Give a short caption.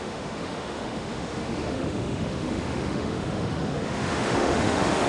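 Sea surf breaking and washing up a beach, about five waves swelling and ebbing.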